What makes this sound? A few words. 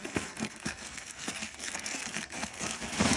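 tissue paper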